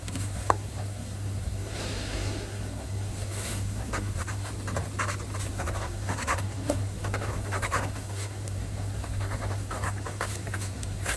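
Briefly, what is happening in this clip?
Pen writing Chinese characters on a sheet of paper: a quick, uneven run of short scratching strokes and light taps of the tip. A steady low hum runs underneath.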